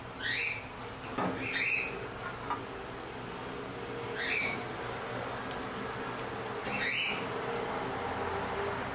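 Short rising bird calls repeat every two to three seconds over a steady sizzle of an egg pancake frying in oil in a pan. There is one light knock a little over a second in.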